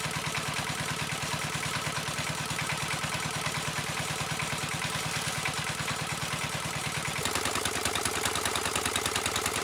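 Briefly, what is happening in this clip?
Engine of a well-drilling rig running steadily while it blows water up out of the newly drilled well to flush it clear.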